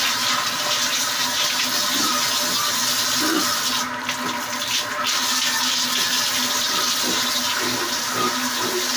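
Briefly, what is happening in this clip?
A garden hose spraying water onto pigs and a concrete pen floor: a steady rush and splash of water.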